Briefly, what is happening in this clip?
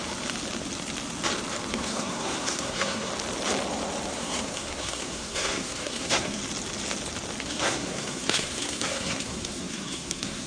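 Pork-belly-wrapped leek grilling on a wire mesh over an open wood fire: fat dripping into the flames sizzles steadily while the fire crackles with scattered sharp pops.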